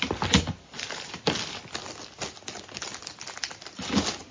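Plastic packaging crinkling and rustling as it is handled, in irregular bursts, loudest about half a second in and again near the end.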